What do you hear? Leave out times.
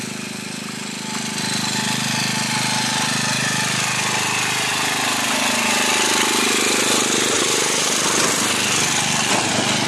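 Single-cylinder engine of a walk-behind tractor running with a rapid, even knocking chug as it pulls a trailer.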